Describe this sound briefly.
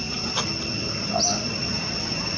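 Steady high-pitched insect drone, held on two even tones.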